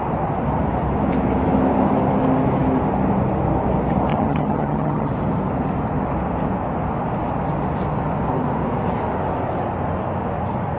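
Steady low rumbling outdoor noise, with a faint hum for a couple of seconds early in the stretch and a single sharp click near the end.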